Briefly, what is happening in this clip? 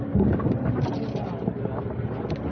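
Boat engine running steadily, with a couple of knocks.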